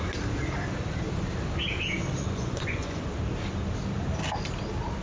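Kitchen knife knocking on a wooden cutting board while slicing pineapple: a few sharp knocks, the loudest about half a second in. Birds chirp in the background.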